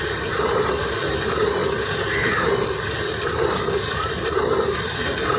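Milk squirting by hand from a water buffalo's teats into a steel bucket of frothy milk, a steady hiss of streams striking the milk.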